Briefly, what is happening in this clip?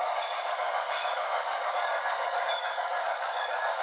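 Model train running on the layout's track: a steady clatter of metal wheels on rail, with faint short high tones over it.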